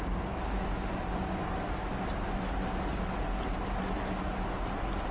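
Graphite pencil sketching on paper: faint, repeated light strokes scratching as an oval is drawn.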